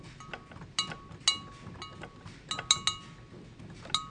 enscherange, rackesmillen, plansichter - enscherange, rackesmillen, mill stone
On the first floor of the historical mill. The sound of the signal bell at the mill stone.
Im ersten Stock der historischen Mühle. Der Klang der Signalglocke am Mühlstein.
Project - Klangraum Our - topographic field recordings, sound objects and social ambiences